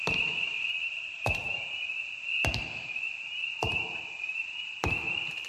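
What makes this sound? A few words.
footsteps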